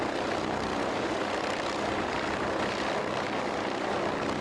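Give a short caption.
MQ-8B Fire Scout unmanned helicopter hovering, its turboshaft engine and rotor making a steady, loud rushing noise with a low hum beneath.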